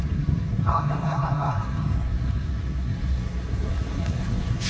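Steady low rumble of motor vehicles, with a short steady high tone lasting about a second, starting about a second in, and two brief hissy noises near the end.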